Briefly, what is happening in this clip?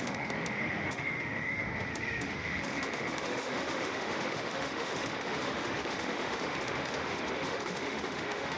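Aerial fireworks going off in a rapid, unbroken barrage of shell bursts and crackling.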